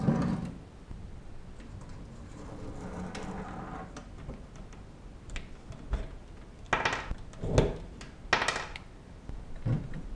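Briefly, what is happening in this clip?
Metal parts of a Tonka toy racing car clicking, clinking and knocking as they are handled and set down on a table.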